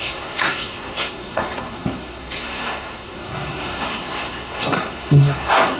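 Scattered short, quiet mouth noises from children sucking on drinking straws stuck into apples and chewing apple, with a few brief low hums.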